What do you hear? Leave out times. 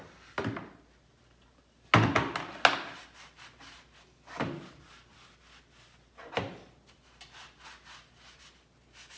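Stiff brush scrubbing rust off a metal dirt bike exhaust pipe in a plastic tub of water, in bouts of quick rubbing strokes after a soak in rust dissolver. Several knocks and bumps as the pipe is handled against the tub.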